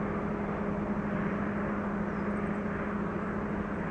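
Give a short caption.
Two double-headed DD51 diesel-hydraulic locomotives hauling a long train up the grade, heard from far off.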